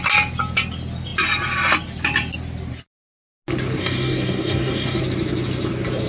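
A few light clinks of metal cookware over a steady low hum. After a brief dropout the hum goes on alone.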